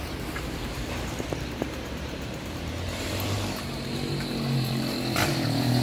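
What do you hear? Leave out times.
Town street traffic with vehicle engines running.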